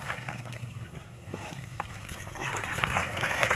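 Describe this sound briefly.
Shallow water sloshing and trickling as someone wades and probes.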